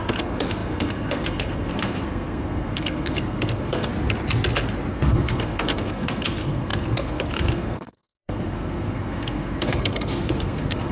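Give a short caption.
Typing on a computer keyboard: rapid, irregular keystrokes that go on throughout.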